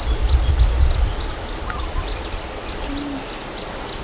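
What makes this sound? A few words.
bird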